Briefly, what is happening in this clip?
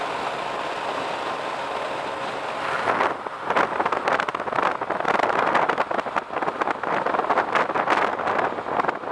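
Suzuki Bandit 1250's inline-four engine pulling steadily.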